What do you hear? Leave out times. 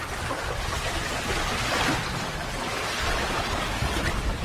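Harbor waves washing with wind gusting over the microphone.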